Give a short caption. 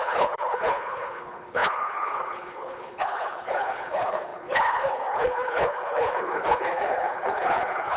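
Dogs barking and yipping over one another almost without a break.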